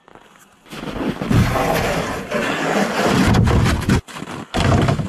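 A black plastic sled being handled on hard snow: scraping and crunching, in a long stretch from about a second in and a shorter one near the end.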